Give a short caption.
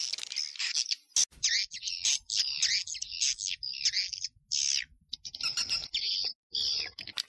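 Swiftlet lure call: dense, continuous high twittering, chirps and clicks of swiftlets, the sound played to draw swiftlets into a swiftlet house.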